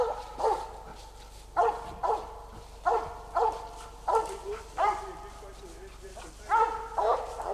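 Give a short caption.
A squirrel dog barking treed, its bark telling the hunters a squirrel is up the tree.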